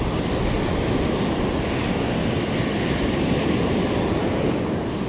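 Surf breaking and washing up a sandy beach, a steady rush of waves.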